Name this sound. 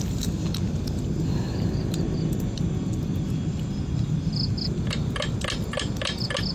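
fabric rustling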